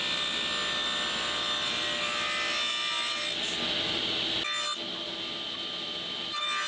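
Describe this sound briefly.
Table saw running while its blade cuts a groove along a wooden strip, with two long passes of wood cutting over the steady run of the saw.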